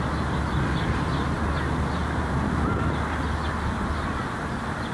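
Outdoor city ambience: a steady low rumble of traffic with faint high bird chirps repeating throughout, and one short clear note about two and a half seconds in.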